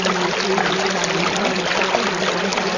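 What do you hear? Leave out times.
Steady, unbroken rushing water like a flowing stream, the masking track of a subliminal recording, with a faint steady low hum beneath it.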